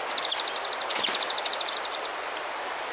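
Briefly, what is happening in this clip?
Small songbirds calling at a seed feeder.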